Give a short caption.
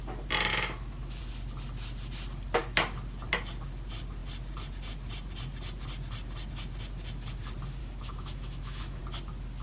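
Pencil strokes on drawing paper: faint, quick scratching in runs of shading strokes.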